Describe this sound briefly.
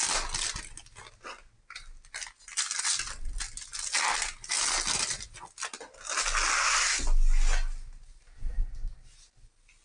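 Foil wrappers of 2021 Topps baseball card jumbo packs being torn open and crinkled, with cards rustling between the hands in irregular bursts.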